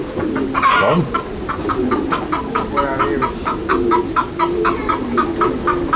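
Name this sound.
pigeon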